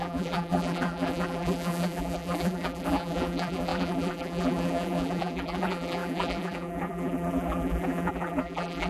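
Steam locomotive 4566, a GWR 4500 class 2-6-2 prairie tank, and its coaches running past, with wheels clicking and clattering over the rail joints throughout, over a steady low hum.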